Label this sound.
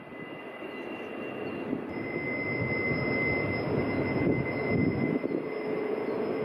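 freight train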